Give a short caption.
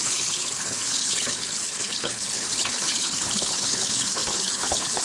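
Kitchen faucet running cold water steadily into the sink, splashing over a raw pork chop being rinsed under the stream.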